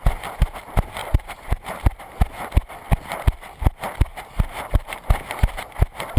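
Running footfalls on a dirt track, heard as evenly paced low thuds about three times a second through a body-worn camera, with a rustling noise between the steps.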